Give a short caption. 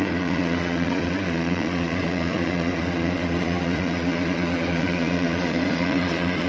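Yanmar YH850 rice combine harvester running steadily as it cuts and threshes rice: its diesel engine and threshing machinery make a continuous mechanical drone.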